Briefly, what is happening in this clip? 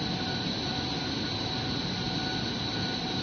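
Steady mechanical drone of plant-room machinery on an industrial heat exchanger unit, with a constant high whine and fainter steady tones over an even rushing noise.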